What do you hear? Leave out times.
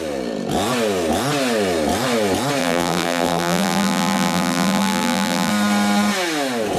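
Chainsaw engine revved over and over.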